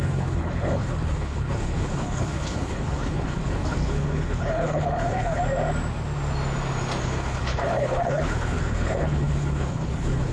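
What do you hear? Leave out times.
Off-road 4x4's engine running steadily as the vehicle crawls over a rocky riverbed trail, a low drone heard from inside the cab.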